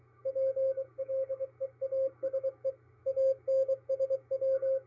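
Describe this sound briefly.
Morse code from coast station KPH San Francisco on a shortwave receiver in upper sideband: a single tone keyed in dots and dashes, sending its call signs KPS and KPH and a request to answer, over a faint hiss and low hum.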